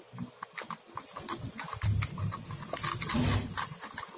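Plastic toy train carriages being handled and coupled by hand: scattered small clicks and rattles of plastic parts, with one louder handling noise about three seconds in. A steady high drone of crickets runs underneath.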